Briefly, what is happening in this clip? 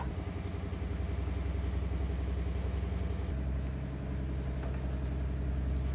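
A boat engine running steadily.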